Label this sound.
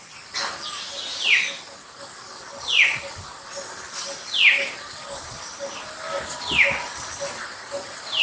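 bird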